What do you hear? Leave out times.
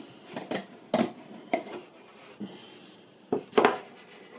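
Cardboard box of a plastic model kit being handled and its lid taken off: a string of irregular sharp knocks and taps with cardboard rubbing.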